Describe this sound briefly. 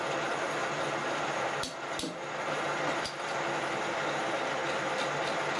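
Cincinnati No. 2 milling machine running, a steady mechanical whir of motor and gearing.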